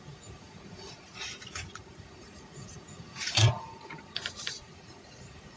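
Bench handling noises: a faint rustle, then one sharp click with a short low thump about three and a half seconds in, followed by a few lighter clicks.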